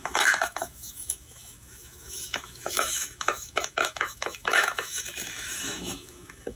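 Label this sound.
plastic cup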